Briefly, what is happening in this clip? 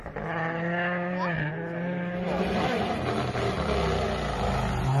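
Rally cars' engines revving hard as they pass on a tarmac special stage, the pitch climbing and dropping again and again with each gear change and lift.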